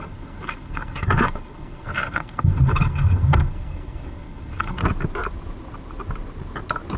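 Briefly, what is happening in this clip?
Irregular underwater clicks, taps and knocks around a submerged crab trap, muffled by the GoPro's waterproof housing, with a few louder knocks scattered among them and a low rumble underneath.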